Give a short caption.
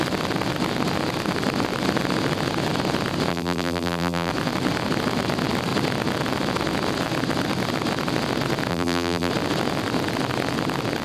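Jet airliner's engines at takeoff thrust during the takeoff roll, heard inside the cabin as a steady rushing roar of engine and air noise.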